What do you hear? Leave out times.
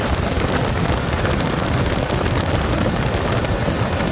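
ATV driven steadily at speed on a dirt trail: engine running under a constant rush of wind on the microphone.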